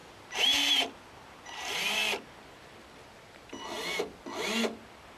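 An Axial SCX10 Deadbolt RC crawler's electric motor is revved in five short throttle blips, each a whine that rises and falls in pitch. The spur gear is stripped.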